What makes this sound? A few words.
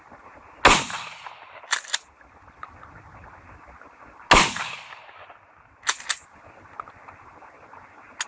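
shotgun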